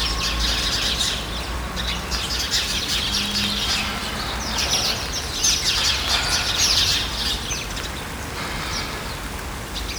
There is a small sand pit for children in this secluded spot with one wooden bench to sit on. If one does you are facing an apartment block that is being renovated. It is covered with white sheets that flap silently when there's a breeze. Occasionally distance sounds of dropping material can be heard. The rain increases but the chattering sparrows pay it no attention.